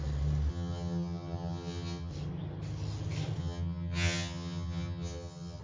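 8/8 Max Sprecher straight razor cutting lathered neck stubble: several short scraping strokes, the loudest about four seconds in.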